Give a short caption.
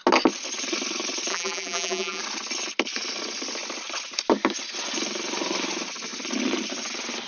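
Elm seat top being hand-sanded with sandpaper: a steady scratchy rubbing of the paper on the wood, broken by a few sharp knocks of the board on the bench.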